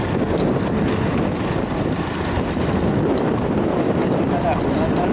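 Steady, low rushing noise of wind buffeting the camcorder microphone outdoors, with rustling of grain stalks as the camera moves through the crop; a man's voice starts right at the end.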